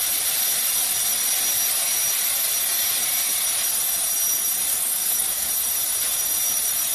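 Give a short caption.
Clockwork motor of a J. Chein Disneyland Roller Coaster wind-up tin toy running, a steady whir with a high whine, as the tin car goes round the track.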